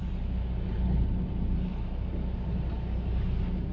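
Fishing boat's engine running steadily with a low hum, with wind noise on the microphone.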